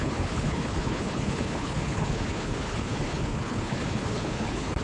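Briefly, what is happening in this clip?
Steady, even rushing of a small waterfall and stream cascading over rocks.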